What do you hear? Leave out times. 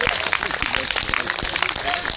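Steel plate armour and weapons clinking and clanking in rapid, irregular metallic clicks as armoured fighters move and spar.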